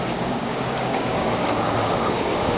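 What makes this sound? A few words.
fan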